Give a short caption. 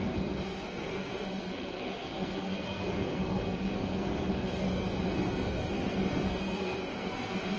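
Locomotive-hauled freight train of tank containers on flat wagons running past: a steady hum from the locomotive over the rumble of wheels on the rails.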